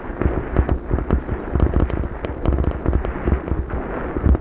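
Bicycle rattling and clunking over a rough, rutted dirt track: irregular sharp knocks from the frame, handlebars and camera mount as the wheels jolt over bumps, under a steady rushing noise. One louder knock comes near the end.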